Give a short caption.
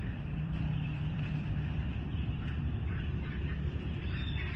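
Outdoor ambience.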